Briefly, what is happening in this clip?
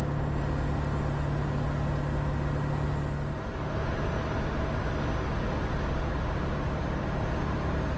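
Steady drone of a 2000 Ford F350 Super Duty's 7.3L turbo diesel and its tyres heard from inside the cab while cruising at highway speed.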